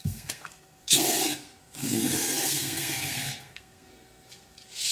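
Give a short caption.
A can of Great Stuff polyurethane expanding foam spraying into a hollow statue in four bursts, with short pauses between them.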